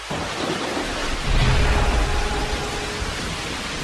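Thunderstorm: rain comes in suddenly just after the start, and a low rumble of thunder swells up about one and a half seconds in, then eases.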